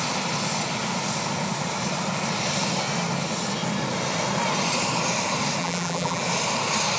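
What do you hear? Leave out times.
Hot-air balloon propane burners firing in a long, steady roar as the crew tries to lift the heavily loaded balloon off the ground.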